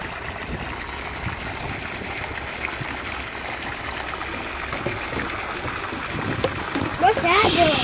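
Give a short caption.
Steady outdoor background noise over the water.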